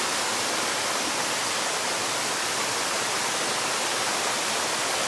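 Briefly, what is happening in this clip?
Mountain valley stream rushing over rocks and small cascades: a steady, even hiss of flowing water.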